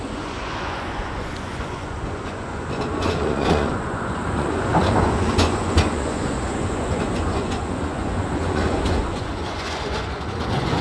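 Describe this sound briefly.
Škoda 15T low-floor trams running on city street track, wheels clattering over rail joints and points with a steady rumble.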